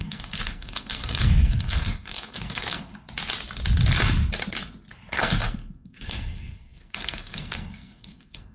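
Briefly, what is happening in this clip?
Foil trading-card pack wrapper being crinkled and torn open, with a quick run of crackling and rustling.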